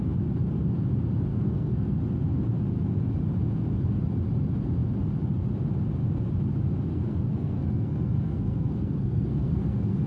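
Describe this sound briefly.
Cabin noise of a Boeing 757-200 taxiing: a steady low rumble of the engines at low thrust and the airframe rolling over the taxiway, heard inside the cabin.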